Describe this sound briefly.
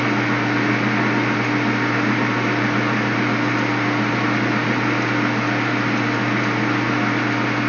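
A few light clicks.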